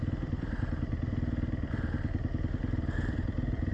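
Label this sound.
dirt bike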